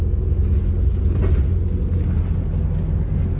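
A bus engine running with a steady, loud low rumble.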